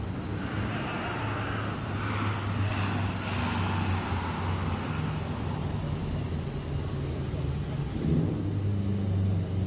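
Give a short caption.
City street traffic noise: a steady rumble of road vehicles.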